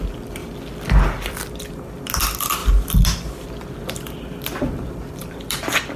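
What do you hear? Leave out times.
Boiled crab leg shells cracked and pulled apart by hand, with close-up chewing and mouth smacks.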